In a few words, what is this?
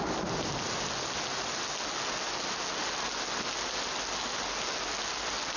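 rain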